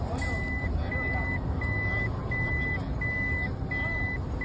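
Vehicle reversing beeper: one even high-pitched tone repeating about one and a half times a second, over a low engine and traffic rumble.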